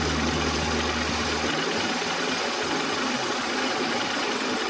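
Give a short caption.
Metal lathe running, spinning a cube in a four-jaw chuck as the tool cuts its face: a steady machine noise.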